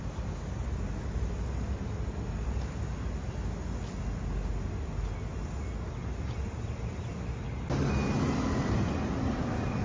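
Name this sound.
traffic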